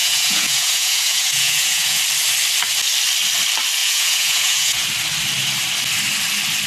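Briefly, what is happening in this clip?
Fish steaks sizzling in hot oil in a frying pan, a steady hiss throughout with a few faint clicks.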